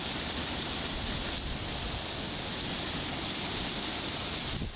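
Large whirlpool swirling water down into the lock's underwater filling intakes: a loud, steady, thunderous rushing of water, easing briefly near the end. The whirlpool is the sign of the lock chamber filling through large pipes beneath the surface.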